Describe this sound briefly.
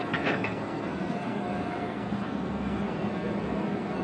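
Caterpillar 315C L hydraulic excavator's diesel engine running steadily while its demolition claw tears into a wooden building, with repeated cracks and crashes of splintering wood and falling debris.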